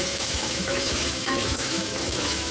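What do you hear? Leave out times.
Sliced onions, green chillies and whole spices sizzling in ghee in a stainless steel pressure cooker, stirred with a wooden spatula that scrapes and taps against the pan.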